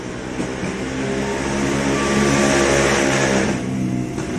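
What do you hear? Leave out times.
KRL Commuter Line electric train running in alongside the station platform.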